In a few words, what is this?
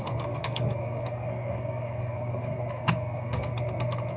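keyboard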